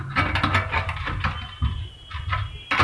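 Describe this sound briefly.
Irregular clicks, knocks and metal clinks from hand-assembling a battery charger's sheet-metal cabinet, as terminal posts on the front panel are fitted and their nut tightened with a small spanner.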